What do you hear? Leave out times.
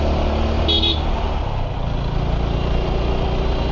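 Motorcycle engine running at road speed under steady wind rush on the microphone.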